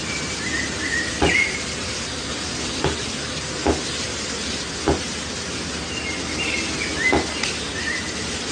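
Five sharp knocks, irregularly spaced, over a steady hiss, with two short runs of faint high chirps.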